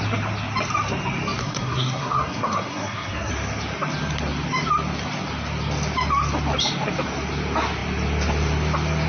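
Chickens clucking, with short scattered calls and a few clicks over a steady low rumble.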